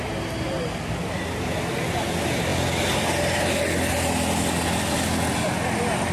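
Road traffic alongside a town pavement: a motor vehicle passing swells in the middle and fades, over a steady background of street noise.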